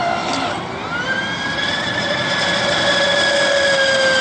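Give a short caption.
Radio-controlled electric speedboat's motor whining at speed, over the hiss of spray.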